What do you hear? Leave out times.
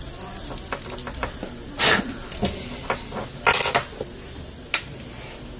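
Scattered small clicks and clatter of a circuit board and its plastic multi-wire connector being handled and plugged together.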